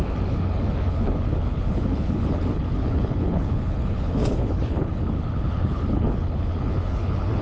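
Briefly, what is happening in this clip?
A car driving: steady engine rumble and road noise.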